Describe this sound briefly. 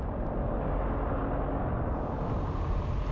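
Car driving on a rain-wet road.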